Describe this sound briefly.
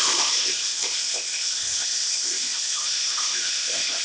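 Papaya pieces and spice paste sizzling steadily in a karahi over a gas flame as the masala is fried down.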